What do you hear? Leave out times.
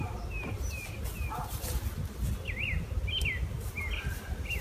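Small birds chirping: many short, quick calls scattered throughout, over a steady low rumble.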